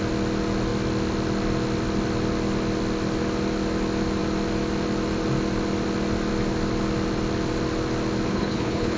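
Steady electrical hum with a faint even hiss underneath, unchanging throughout; no handling or punching sounds stand out.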